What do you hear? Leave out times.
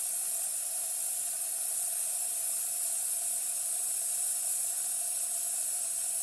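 Aerosol can of disinfectant spraying in one long continuous hiss.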